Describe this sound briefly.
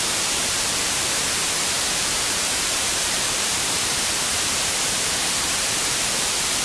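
Loud, steady static hiss like white noise, unbroken and unchanging, covering any sound from the match.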